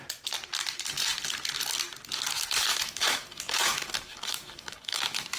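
Wrapper of a Topps Chrome baseball card pack crinkling and tearing as it is pulled open by hand, a run of irregular crackles with a few louder snaps.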